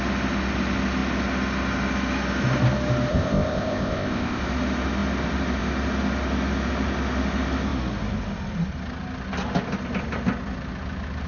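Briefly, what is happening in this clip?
Caterpillar 426 backhoe loader's diesel engine running steadily while the backhoe arm is worked.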